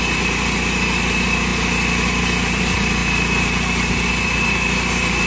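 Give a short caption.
A portable band sawmill's 14 HP Kohler engine runs steadily while the band blade cuts lengthwise through a log.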